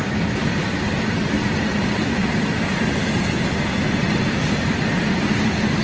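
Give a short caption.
Freight train wagons rolling past at speed: a steady, loud rumble of wheels on rail.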